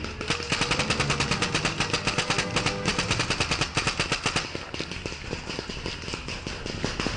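Tippmann A5 paintball marker firing a rapid, even string of shots, close to ten a second, for about four seconds. After that, quieter and more scattered shots go on.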